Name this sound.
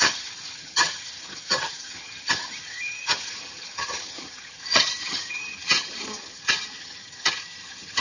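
hoe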